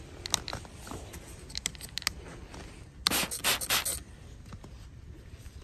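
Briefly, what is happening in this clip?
Scratchy rustling and light ticks of a cloth being rubbed and pressed against a metal feeder pole.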